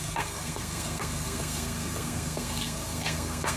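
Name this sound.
mortar and pestle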